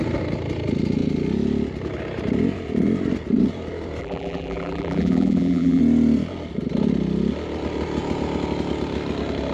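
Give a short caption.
Dirt bike engine revving in repeated short bursts and dropping back between them, as the bike is worked at low speed over fallen logs and brush.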